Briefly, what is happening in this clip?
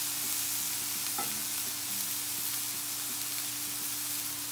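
Beef smash burger patties and hot dogs sizzling on a Blackstone flat-top griddle: a steady frying hiss with a few faint pops, over a steady low hum.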